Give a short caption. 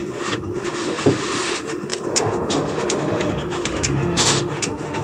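Soft, irregular scraping and tapping of a wire whisk against a silicone baking mat and bread dough as the dough is worked.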